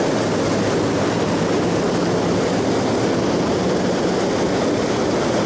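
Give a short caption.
Steady rushing of whitewater pouring over a low-head river dam and churning below it.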